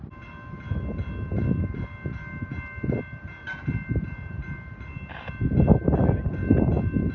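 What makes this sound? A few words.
train horn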